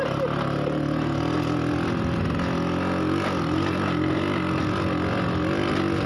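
Bajaj M80 moped engine running at a steady speed under way, its pitch wavering slightly as the throttle shifts, over rolling noise from the ride on a dirt track.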